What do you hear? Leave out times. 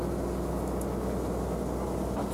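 Engine of the small passenger ferry Vesta running steadily under way: an even low drone that holds constant.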